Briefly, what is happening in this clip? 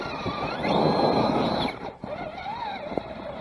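Electric motor of a radio-controlled scale Ford truck whining in repeated throttle bursts, its pitch rising and falling with the throttle, as the tyres churn through deep snow.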